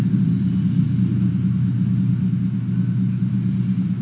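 Steady low hum of background room tone with no speech, level and unchanging.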